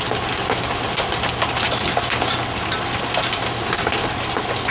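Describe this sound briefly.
Hailstorm with rain: a steady hiss of falling precipitation, with frequent sharp ticks of hailstones striking the deck and objects around it.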